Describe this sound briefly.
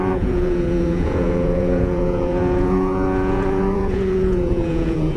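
Sport motorcycle's engine running at steady cruising revs, with wind rushing over the helmet-camera microphone.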